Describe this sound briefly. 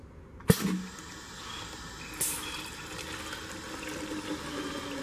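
A stream of liquid from a 500 ml piston filler's fill nozzle pours into a clear jar with a steady splashing fill. There are sharp clicks and short hisses from the machine.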